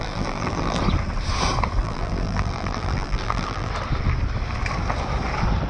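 Mountain bike riding fast down a dirt forest trail: wind buffeting the microphone over a steady rumble of tyres on dirt, with scattered clicks and rattles from the bike's chain and frame.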